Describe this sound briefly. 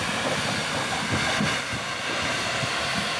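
Steam hissing from a small industrial 0-4-0 saddle-tank steam locomotive as it runs slowly along the track.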